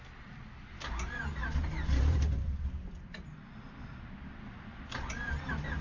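Starter cranking the turbocharged Honda Civic's D16 four-cylinder engine on its first start attempt, turning it over without it catching. There are two cranking spells: one starting about half a second in, which is the loudest, and another near the end, after a click of the key at the very start.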